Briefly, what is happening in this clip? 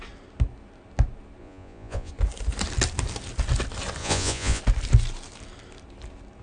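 A cardboard hobby box of trading cards being handled and opened, and a foil card pack torn open: crinkling, tearing and light knocks in irregular bursts.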